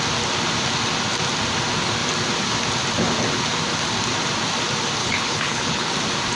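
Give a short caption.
Batter-coated shredded green papaya deep-frying in oil, a steady sizzle.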